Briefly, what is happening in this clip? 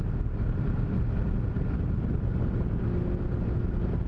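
Honda CG single-cylinder motorcycle engine running at a steady cruising speed, heard under wind rushing past a helmet-mounted camera.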